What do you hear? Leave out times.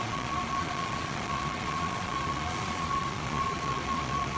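Kärcher CBC rollover car wash running its drying stage.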